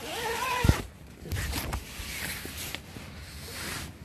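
Tent door zipper being drawn open in several short pulls.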